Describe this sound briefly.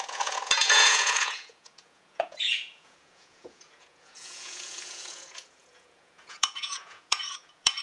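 Dog food being put together in a stainless steel bowl: food tipped in with rustling, and a spoon clinking and scraping against the metal bowl.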